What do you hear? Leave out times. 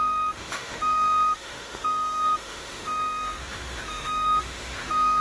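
Wet concrete sliding down a ready-mix truck's steel chute into the form, a gravelly rush with scattered clicks of stone, over the steady hum of the truck's engine.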